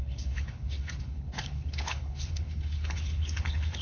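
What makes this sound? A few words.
birds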